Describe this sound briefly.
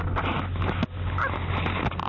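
Road and engine noise inside a moving car's cabin: a loud, steady low rumble with stretches of hiss on top.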